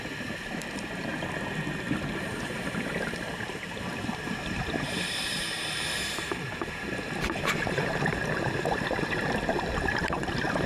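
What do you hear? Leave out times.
Scuba regulator exhalations heard underwater.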